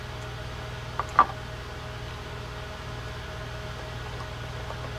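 Steady low background hum while a small screwdriver fits the set screw of a saltwater fishing reel's handle. A faint tick, then a sharper metallic click about a second in, from the tool and reel parts being handled.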